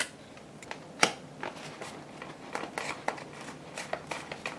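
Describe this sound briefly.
Paperboard kit panels being folded, creased and pushed into place by hand: about fifteen sharp snaps and taps of card against card at irregular intervals, with soft rustling of the card between them.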